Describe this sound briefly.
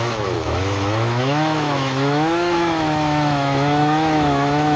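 Gas chainsaw cutting into a log.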